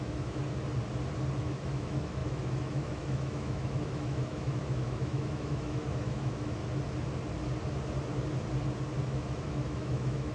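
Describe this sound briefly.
Ship's machinery running with a loud, steady drone: a low hum with a few fixed tones over an even roar, unchanging throughout.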